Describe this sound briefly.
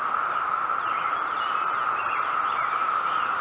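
Chorus of 17-year periodical cicadas droning steadily at one pitch, with many short bird chirps scattered over it.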